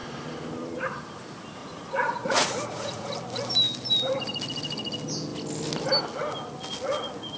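Short animal calls repeated irregularly, with small birds chirping and a brief trill.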